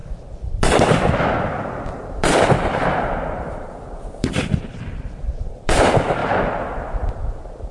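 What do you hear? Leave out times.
Raccoon Fireworks Cluster Bomb 500g consumer firework cake firing its willow and horsetail shots one at a time.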